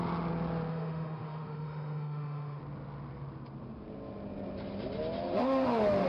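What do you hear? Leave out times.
Motorcycle engines racing past.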